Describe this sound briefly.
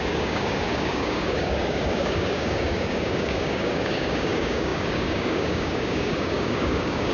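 Steady rush of fast-flowing floodwater, with wind buffeting the microphone in low gusts.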